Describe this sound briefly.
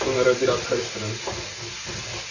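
Washed rice poured into hot oil and browned vermicelli in a granite-coated pan, setting off a loud sizzle.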